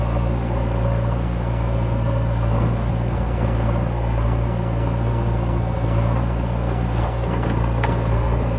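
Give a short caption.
Diesel engines of a JCB 3DX backhoe loader and a Mahindra 575 DI tractor running with a steady low hum.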